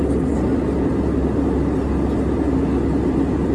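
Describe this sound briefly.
Steady cabin drone of an Airbus A320-200 in cruise, engine and airflow noise heard inside the cabin, deep and even.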